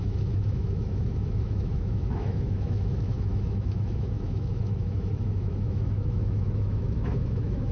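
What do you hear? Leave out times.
Steady low rumble of a car on the move, engine and road noise at an even level.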